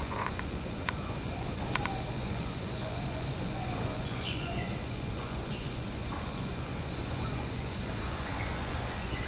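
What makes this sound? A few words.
magpie-robin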